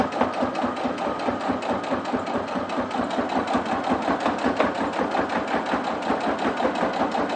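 Electric sewing machine running steadily through a long straight topstitch in layered cotton fabric, with a fast, even needle rhythm that grows a little louder near the end.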